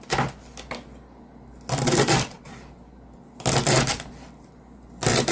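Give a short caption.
Chef's knife chopping vegetable strips on a plastic cutting board: a quick run of rapid chops.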